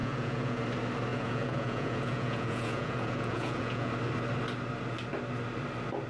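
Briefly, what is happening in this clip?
Tap water running steadily from a bathroom sink faucet, with a few light clicks of items handled at the sink.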